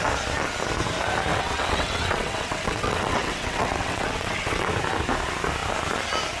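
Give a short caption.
Fireworks crackling densely and continuously, a rain-like hiss of many tiny pops from crackling-star shells and fountains.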